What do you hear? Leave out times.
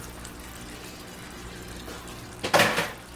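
Chicken thighs and hearts sizzling steadily in a frying pan.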